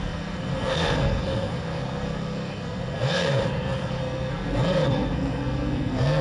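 Ferrari F430's 4.3-litre V8 idling and being blipped four times, each a short rev up and back down.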